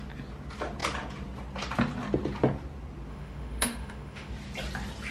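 Stainless steel fork and spoon clinking against wooden plates as the dishes are gathered and stacked, a scattered series of light clinks and knocks, the sharpest just past two seconds in.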